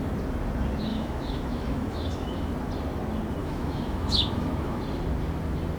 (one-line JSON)
{"title": "Nebraska City, NE, USA - Train", "date": "2013-05-15 14:00:00", "description": "Recorded with Zoom H2. Recordings from Nebraska City while in residence at the Kimmel Harding Nelson Center for the Arts in Nebraska City from May 13 – May 31 2013. Source material for electro-acoustic compositions and installation made during residency.", "latitude": "40.67", "longitude": "-95.85", "altitude": "312", "timezone": "America/Chicago"}